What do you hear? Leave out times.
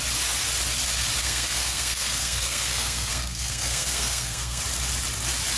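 Sheets of Mylar film being lifted and crumpled by hand.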